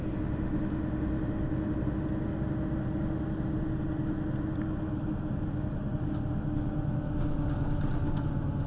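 Mercedes-Benz Citaro city bus's rear-mounted engine idling steadily while the bus stands at a stop.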